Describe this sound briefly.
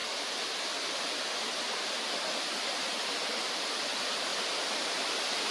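Waterfall pouring into a rock pool: a steady rush of falling water that slowly grows louder.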